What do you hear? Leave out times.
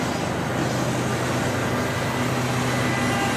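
Norfolk Southern diesel freight locomotives passing close by, their engines running loud and steady, with steel wheels rolling on the rails.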